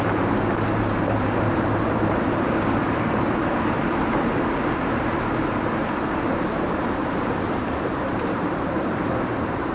berlin: friedelstraße - the city, the country & me: night traffic
cyclists, passers by, taxis
the city, the country & me: october 27, 2012